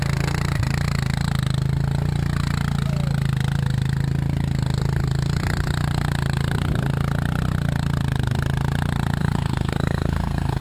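ATV engine running steadily, a constant low drone.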